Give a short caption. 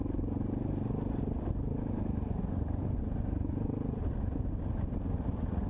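Honda XR650L's single-cylinder four-stroke engine running under way on a dirt trail.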